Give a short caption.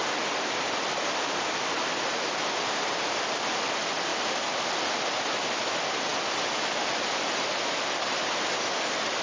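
Steady rush of a waterfall and the rocky mountain stream below it: a constant hiss of falling and tumbling water that grows slightly louder as it goes on.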